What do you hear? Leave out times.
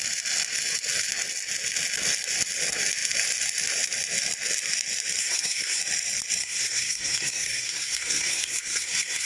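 Stick-welding arc crackling and hissing steadily as a flux-coated electrode runs a bead on steel plate.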